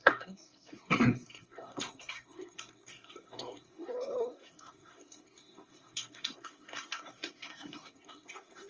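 People eating with their hands at a table: many small smacking and chewing sounds and light clicks of fingers and dishes, irregular throughout, with a couple of brief muffled sounds about three and a half to four and a half seconds in.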